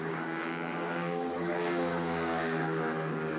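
Engine of a motor vehicle running close by: a steady drone, a little louder in the middle.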